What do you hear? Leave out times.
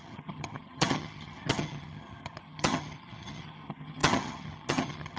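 Fireworks bursting.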